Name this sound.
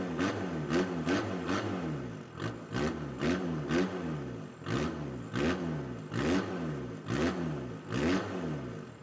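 diesel engine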